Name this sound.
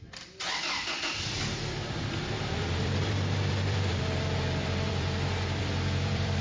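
car engine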